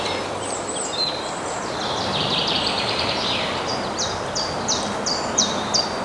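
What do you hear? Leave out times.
Woodland birdsong.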